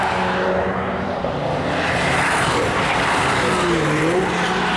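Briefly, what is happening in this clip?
Several cars lapping a racetrack at speed, one after another, their engines overlapping as they pass. The engine pitch rises and falls as they brake and accelerate through the corners.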